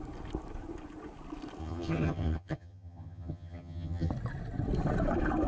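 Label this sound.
diver bubbles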